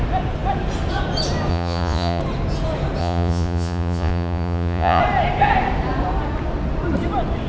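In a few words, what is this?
voices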